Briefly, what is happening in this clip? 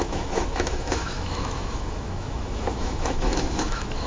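Knife scoring a skin-on sucker fillet on a plastic cutting board: repeated short cuts down to the skin that break up the Y bones, with scraping and a few sharp clicks.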